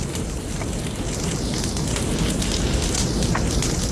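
A burning wooden house: the fire makes a steady low rushing noise, with frequent sharp crackles and pops of burning timber.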